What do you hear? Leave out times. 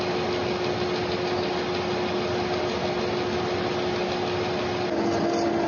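Large engine lathe running, spinning a heavy shaft: a steady machine drone with a constant humming tone.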